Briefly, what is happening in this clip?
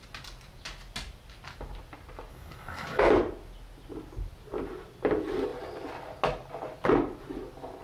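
A hollow white plastic feeder being pushed and tipped across a wooden parquet floor by a cat: scattered light clicks and scrapes.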